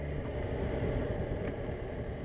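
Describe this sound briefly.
Motorcycle engine running under way at moderate revs.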